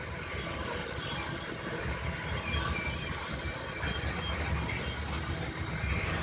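Loaded crude-oil tank cars of a long freight train rolling past with a steady low rumble of wheels on rail. A faint high wheel squeal comes and goes, and two brief high hisses come about a second and a half and two and a half seconds in.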